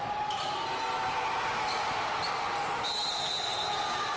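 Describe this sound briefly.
Basketball being dribbled and bounced on the court during a game, over a dense, steady background of court and crowd noise.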